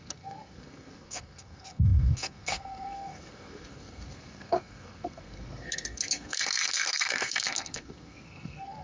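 Aerosol spray-paint can hissing in one burst of about a second and a half, late on, the loudest sound here. Before it come a few sharp clicks and a low thump of the can and cup being handled.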